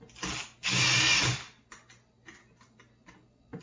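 Milwaukee cordless drill driving a screw into the garbage disposal's wiring cover: a short spin, then a longer, louder run of under a second, a few light clicks, and the drill starting up again right at the end.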